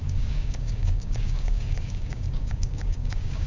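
Straight grooming shears snipping fine puppy hair, a run of short, sharp cuts at an irregular pace of a few a second, over a low steady rumble.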